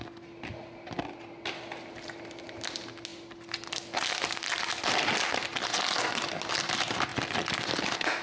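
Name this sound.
card pack wrapper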